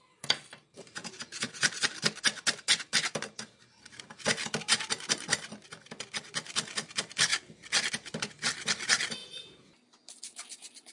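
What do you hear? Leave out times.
Hand-held steel wire brush scrubbed back and forth over a rusty steel cleaver blade, scraping off the rust in fast, dense strokes.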